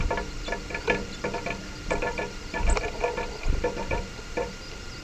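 Small birds pecking seed from a metal roasting tin: an irregular run of light taps, about two or three a second, that stops about four and a half seconds in.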